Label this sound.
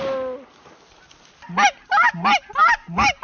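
goose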